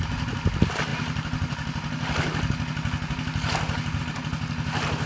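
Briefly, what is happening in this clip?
Bucket bailing water out of a muddy pond.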